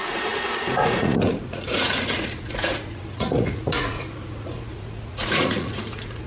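Stand mixer running, its whisk whipping chocolate cream in a steel bowl, for the first second and a half. Then a silicone spatula scraping the thick cream out of the steel bowl into a piping bag, with several short scrapes and knocks.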